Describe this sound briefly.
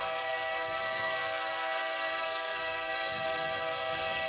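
Canadian-tuned Nathan K5LA five-chime locomotive air horn on an ALCo C425 sounding one long, steady chord.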